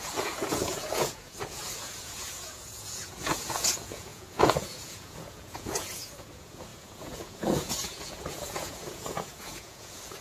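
Silk saree fabric rustling and swishing as it is unfolded and shaken out, in a series of short swishes with the strongest about four and a half seconds in.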